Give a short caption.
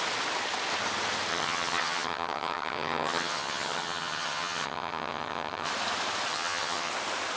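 Steady rushing hiss of heavy rain and water running over the rocks of a stream bed.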